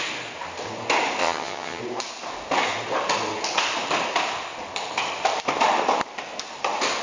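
Irregular sharp slaps and smacks of forearms and open hands striking each other in karate partner blocking drills, with the rustle of gi cloth and voices in the background.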